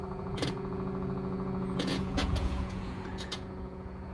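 Reversing hydraulic autopilot pump motor running with a steady hum as the autopilot drives the outboard's hydraulic steering to centre the rudder during calibration. A few short clicks or knocks sound over it, about half a second in, around two seconds in and again about three and a half seconds in.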